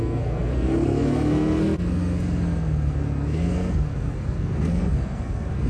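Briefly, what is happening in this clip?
LS3 V8 in a 1972 Chevrolet Impala convertible, heard from the open cabin while driving, its misfire repaired. The engine note rises as the car accelerates, swells and eases a few times.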